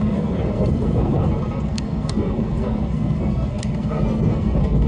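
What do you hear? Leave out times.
Inside an electric commuter train pulling out of a station and gathering speed.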